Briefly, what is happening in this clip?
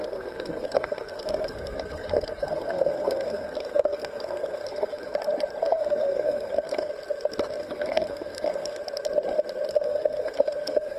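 Underwater sound picked up by a camera while snorkeling over a coral reef: a muffled, steady hum with many small crackling clicks scattered through it.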